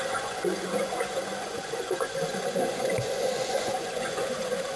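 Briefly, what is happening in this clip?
Underwater bubbling and gurgling from scuba divers' exhaled air.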